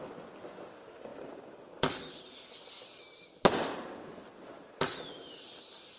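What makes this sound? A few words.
firework cake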